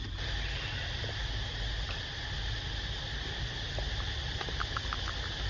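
Steady insect drone in several high bands, over a low rumble. About four and a half seconds in, a quick run of five short ticks.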